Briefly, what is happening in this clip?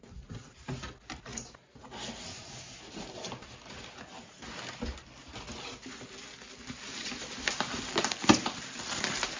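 Bubble wrap and a plastic bag crinkling and rustling as they are pulled off and unwrapped.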